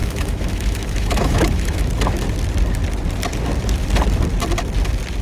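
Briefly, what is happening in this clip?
A vehicle driving over a wet, rutted dirt road, heard from inside the cab: a steady low rumble under a noisy wash of water and grit, with scattered clicks and knocks over the bumps.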